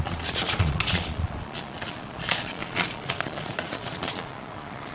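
Paper rustling as a hand moves and turns a loose sheet over a workbook page. It comes in two spells of crackly strokes: one in the first second and a half, another midway.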